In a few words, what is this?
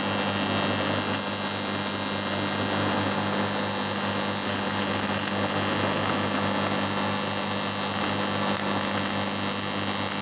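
welding arc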